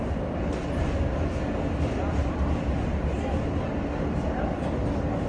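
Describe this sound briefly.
New York City subway train heard from inside the car as it pulls out of an elevated station.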